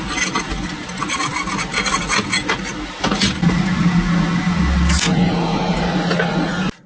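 Small steel vise being handled and assembled: scattered metal clicks and knocks over a steady low hum, louder from about halfway through, cutting off suddenly near the end.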